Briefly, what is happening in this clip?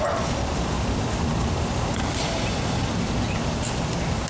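Scattered sharp clicks and ticks of transistor leads being pushed through and bent against a printed circuit board as it is handled, over a low steady background noise.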